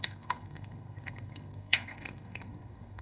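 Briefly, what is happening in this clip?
Eggs knocked against the rim of a glass mixing bowl and their shells broken open: a series of sharp taps and cracks.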